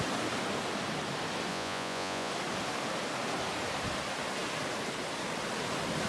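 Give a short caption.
Surf on a sandy beach.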